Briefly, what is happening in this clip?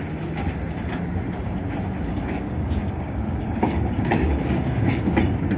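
Multi-section street tram passing close by, a steady running rumble with its wheels clicking over rail joints.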